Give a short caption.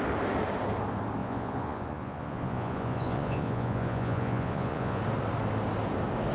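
Road traffic: cars and trucks passing one after another on a main road, engine and tyre noise swelling and fading as each goes by.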